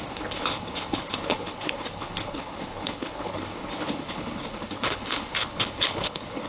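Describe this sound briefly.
Guinea pigs chewing watermelon: a steady stream of small, crisp, wet crunching clicks as their teeth work through the red flesh and rind.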